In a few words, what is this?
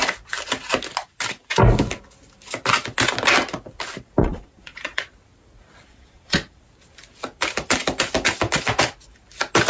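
playing cards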